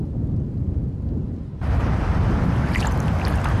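Thunderstorm sound bed: a steady low rumble of thunder, joined about two seconds in by a brighter hiss of heavy rain.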